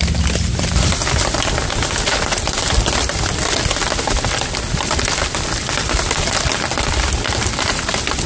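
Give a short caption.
Rain pattering on the shelter overhead.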